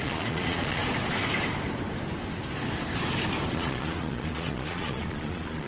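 Norfolk Southern double-stack intermodal train's well cars rolling past: a loud, steady rumble of steel wheels on the rails.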